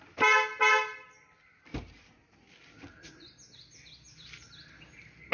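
Two short horn beeps from a Kia Sonet as its doors unlock from the request button on the door handle. A thump follows about two seconds in, and a louder one comes near the end.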